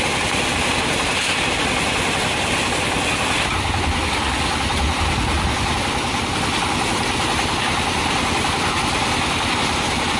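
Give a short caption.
A concrete mixer's engine running steadily.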